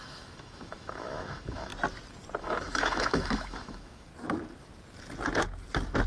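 A hooked hampala barb splashing at the surface beside a kayak while it is scooped up with a landing net. Several sharp splashes and knocks come in the second half, the loudest near the end.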